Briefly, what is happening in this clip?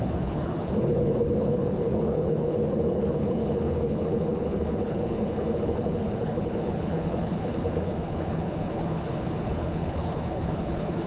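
Boeing 737-800 flight deck in the climb after takeoff.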